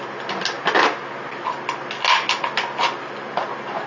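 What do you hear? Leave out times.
Tin snips cutting around the bottom of a plastic water bottle: a run of sharp snips and plastic crackles.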